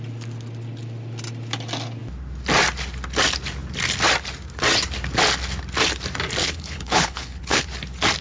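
Blue clear slime, pressed through a wire mesh grid, being squeezed and kneaded by hand. From about two seconds in it gives a dozen loud, sharp crackling squishes, roughly two a second, over a low steady hum.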